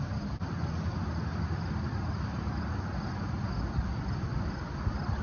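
Insects chirping faintly in a steady high pulsing over a low, steady rumble.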